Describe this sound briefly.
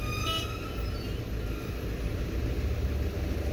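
Road traffic idling at a red light: a steady low engine rumble.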